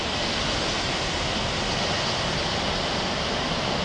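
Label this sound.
jet airliner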